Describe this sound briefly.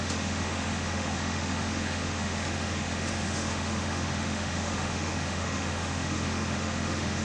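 Utility line truck's engine running steadily, a low even hum.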